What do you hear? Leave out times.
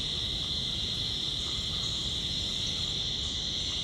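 Dusk insect chorus in an East African montane rainforest: a steady, unbroken high-pitched trill of crickets and cicadas.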